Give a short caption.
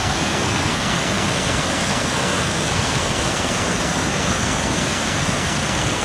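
Waterfall.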